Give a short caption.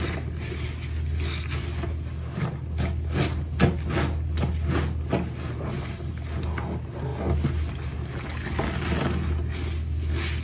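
A sponge squeezed and kneaded by rubber-gloved hands in a plastic basin of foamy soapy water: irregular wet squelches and crackling suds, over a steady low hum.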